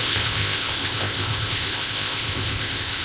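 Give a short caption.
Chicken sizzling steadily as it sautés in oil in a frying pan, with boiled spaghetti being added and stirred in. A steady low hum runs underneath.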